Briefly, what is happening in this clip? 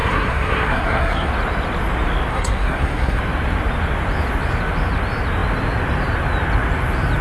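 Jet airliner engine noise.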